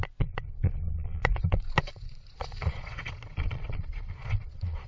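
Sharp knocks and thuds against a small fishing boat's hull, with water splashing, as a queenfish is gaffed and hauled aboard. About half a dozen separate knocks come in the first two seconds, then a busier jumble of bumps and water noise.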